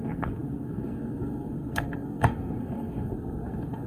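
A handheld Torx screwdriver clicking against small steel screws while fastening the plate of a transmission mechatronic unit: a few light clicks and one sharp, louder click about two and a half seconds in, over a steady low hum.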